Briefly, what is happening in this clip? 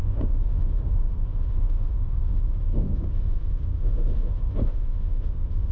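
A car driving, with a steady low rumble of road and engine noise. Brief light knocks come through now and then, irregularly.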